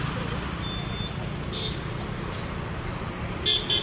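Steady low vehicle rumble with two short, loud vehicle-horn toots near the end.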